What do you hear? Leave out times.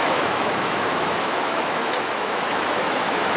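Steady hiss of ocean surf washing onto a sandy beach.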